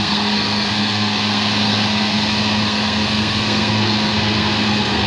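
Tour bus diesel engine running steadily under load as the bus crawls slowly up a steep climb: an even low drone.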